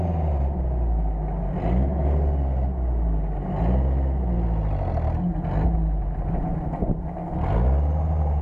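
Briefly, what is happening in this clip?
UAZ-469 off-roader's engine working hard in deep mud.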